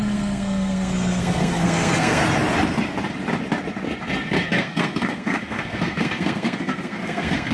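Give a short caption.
Swedish Y7 railcar running past, its wheels clicking over the rail joints.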